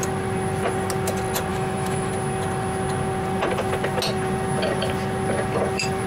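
Light metallic clicks and taps as a drill bit is fitted into a mill's collet chuck and the collet nut is tightened, with a sharper click about six seconds in. A steady hum runs underneath.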